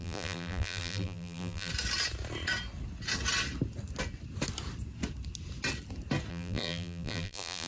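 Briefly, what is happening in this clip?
Wood campfire crackling, with irregular sharp pops and snaps over a low rumble of the fire, as the burning logs are stirred with a stick.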